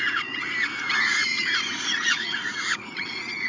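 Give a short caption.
Downy peregrine falcon chicks begging for food as they are fed, a continuous stream of rapid, overlapping high-pitched calls.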